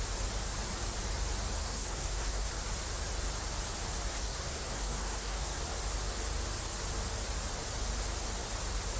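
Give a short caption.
Television static.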